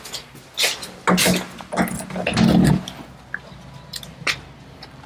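Footsteps on a hard floor with scattered light clicks and knocks, including the latch and swing of a door being unlatched and pushed open.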